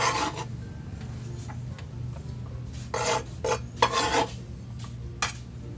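Kitchen knife scraping chopped food off a bamboo cutting board in several short strokes: one just after the start, a cluster of three between about three and four and a half seconds in, and a brief one near the end.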